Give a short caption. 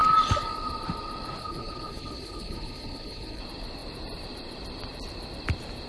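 Night insect ambience of crickets chirping steadily.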